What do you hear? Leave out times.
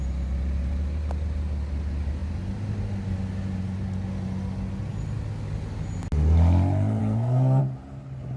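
Supercar engines being revved and driven.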